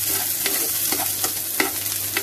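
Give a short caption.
Chopped onion, green chilli, capsicum and tomato sizzling in hot oil in a non-stick frying pan, stirred with a steel spoon that clicks and scrapes against the pan many times.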